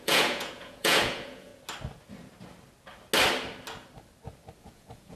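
Spark igniter of a portable gas heater snapping four times as the heater is lit: three sharp clicks in quick succession, a fourth about two seconds later, each with a short fading tail. Faint light ticking follows.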